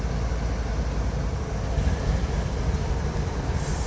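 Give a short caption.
CSX diesel locomotives standing and running with a steady low rumble.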